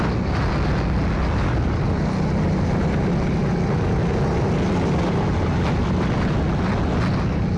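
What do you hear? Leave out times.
Go-kart engine running at speed close to the microphone, loud and steady throughout, with a constant noisy rush over the engine note.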